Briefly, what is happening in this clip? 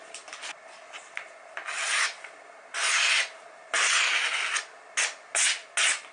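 Freshly sharpened kitchen knife slicing through paper.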